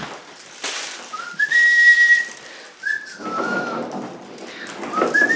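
A person whistling a few held notes, each sliding up into its pitch, with rustling handling noise between the notes.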